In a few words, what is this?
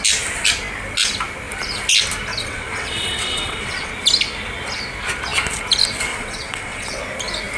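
budgie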